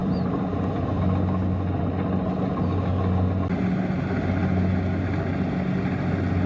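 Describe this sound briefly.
Kubota DC70 Plus combine harvester running steadily while cutting and threshing rice.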